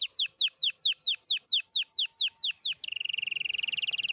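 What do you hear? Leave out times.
Domestic canary singing: a few short whistled phrases of held high notes.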